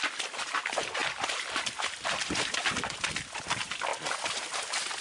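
Horses pushing through leafy scrub, with branches and leaves scraping and rustling against them in a dense, irregular crackle.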